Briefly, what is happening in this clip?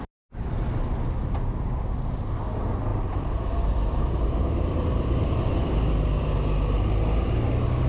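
Steady road traffic noise heard from a moving bicycle.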